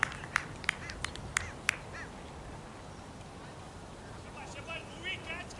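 A person clapping their hands in a steady rhythm, about three claps a second, which stops about two seconds in. Near the end come several short, high, chirping calls.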